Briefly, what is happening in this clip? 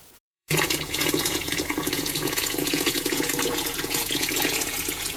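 Thick blended green sauce poured into a pot of broth, splashing continuously.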